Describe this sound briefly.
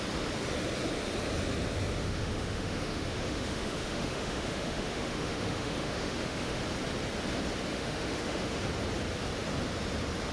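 Steady rush of river water spilling over a low dam and churning in the whitewater below it.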